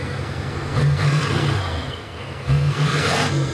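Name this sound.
diesel truck exhaust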